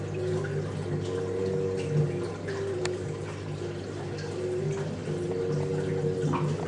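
Water circulating and trickling in a reef aquarium, with small drips and splashes scattered through it over a steady low hum.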